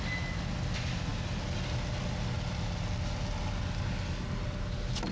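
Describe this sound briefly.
Moored ferry's engine idling with a steady low rumble.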